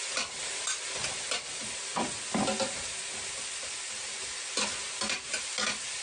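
Vegetables frying in a stainless steel pan, a steady sizzle, while a metal turner stirs them, scraping and clicking against the pan many times at an irregular pace.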